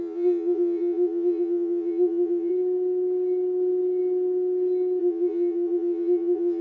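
A single steady pure tone held at one pitch without a break, with a fainter tone an octave above it.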